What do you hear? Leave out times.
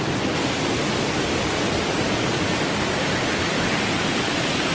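Malaguicay Falls waterfall: a steady, unbroken rush of falling water.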